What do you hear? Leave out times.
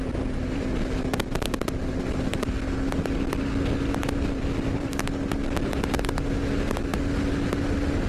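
TVS Apache RR 310 single-cylinder engine running at steady highway speed.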